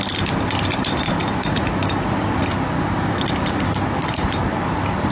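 Scattered light clicks and ticks of a Beyblade's plastic lift frame being handled and fitted onto its metal disc.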